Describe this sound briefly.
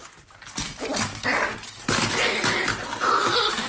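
A dog yipping and whimpering.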